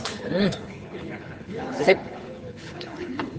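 A few light metallic clicks and clinks from the steel shoes and springs of a rear drum brake assembly being handled by hand, alongside a man's short spoken remarks.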